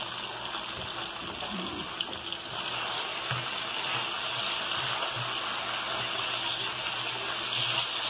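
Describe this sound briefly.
Sliced bell peppers sizzling in hot oil in a nonstick frying pan.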